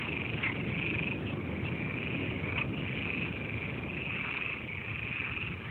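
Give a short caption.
A chorus of frogs calling continuously, a dense high-pitched trill with single sharper calls standing out now and then, over a steady low rumble.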